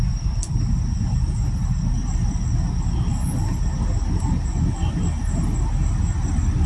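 Insects singing: a steady high thin whine with a rapidly pulsing chirp above it, over a low continuous rumble.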